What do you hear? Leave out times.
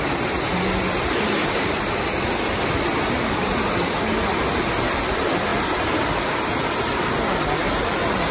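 Small waterfall spilling over rock ledges into a pool: a steady rush of falling, splashing water.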